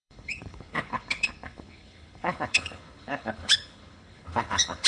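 Caged Javan myna calling in about five short bursts of rasping notes and sharp whistles, roughly a second apart.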